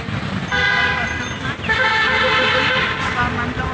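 A vehicle horn sounding twice: a toot of about a second, then a slightly longer one right after it, over a low rumble.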